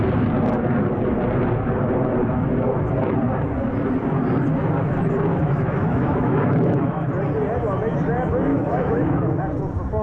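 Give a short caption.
F-16 fighter's jet engine on afterburner, a loud steady rumble as the jet climbs away.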